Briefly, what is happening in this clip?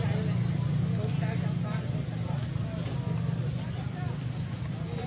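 A steady low droning hum, like a running engine, with faint voices of people talking in the background.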